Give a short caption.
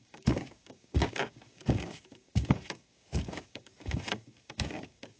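A man walking barefoot across a creaky rug.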